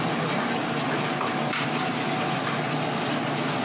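Steady hiss of a restaurant kitchen's background noise, with two light clicks close together about one and a half seconds in, the second sharper.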